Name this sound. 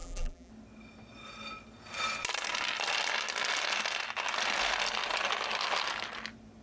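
bread cubes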